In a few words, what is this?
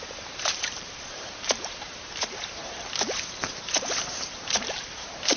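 fishing lure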